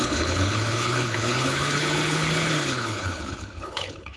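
Oster countertop blender motor running, blending a chunky spinach, blueberry and water mix: the motor pitch climbs as it spins up over about two and a half seconds, then falls as it is switched off and winds down about three seconds in. A sharp click follows near the end.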